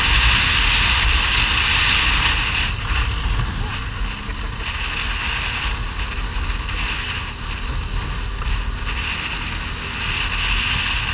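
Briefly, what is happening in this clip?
ATV engine running while riding along a gravel track, with wind buffeting the camera's microphone and tyre noise from the loose gravel.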